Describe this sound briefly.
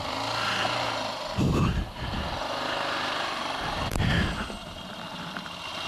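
Yamaha XT600E single-cylinder four-stroke engine running as the motorcycle edges forward.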